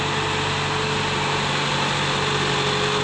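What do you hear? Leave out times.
Engine of a Combilift carrier running steadily as it moves with a large steel bridge member. It grows louder as it comes close, with a faint steady whine above the engine note.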